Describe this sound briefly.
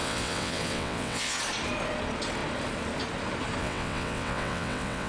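Steady vehicle noise from the railway and level crossing.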